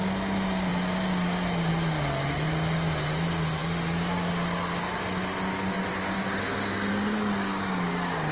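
Turbocharged diesel engine of an International Farmall Pro Farm pulling tractor at full throttle, dragging the weight sled. A loud, steady high engine note that dips briefly about two seconds in and falls in pitch near the end as the engine comes down.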